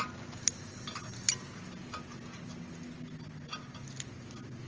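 Small metallic clicks and taps from hand tools working at the cotter pin in the outer tie rod end's nut on a truck's steering knuckle, a few sharp ones in the first second and a half and fainter ones after.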